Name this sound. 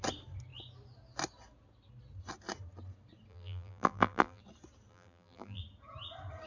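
knife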